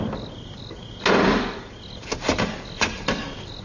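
Two heavy thuds against a wooden door about a second apart, each dying away slowly, followed by a few lighter knocks; crickets chirp faintly.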